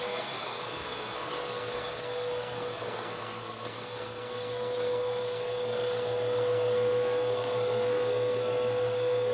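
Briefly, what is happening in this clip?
A Bissell vacuum cleaner running steadily over carpet, its motor holding one steady tone, with scattered crunchy crackles of grit and debris being sucked up.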